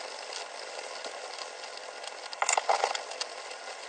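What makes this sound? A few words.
shoe polishing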